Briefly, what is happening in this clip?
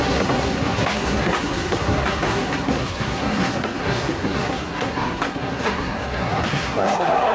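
Freight train cars rolling past.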